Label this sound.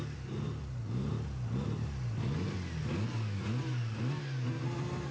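car engine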